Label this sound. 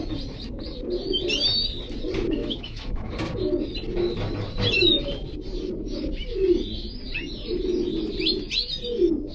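finch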